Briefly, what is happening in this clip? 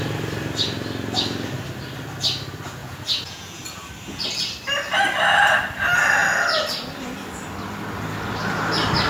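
Small birds chirping.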